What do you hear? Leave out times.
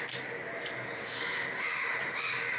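Close-up mouth sounds of eating rice and fried hilsa fish by hand: small wet clicks and smacks of chewing throughout. Crows caw several times in the background.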